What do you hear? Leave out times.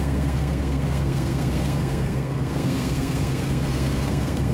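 A vehicle's engine droning steadily with road noise while driving at an even speed.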